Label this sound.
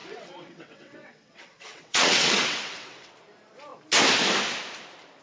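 rifle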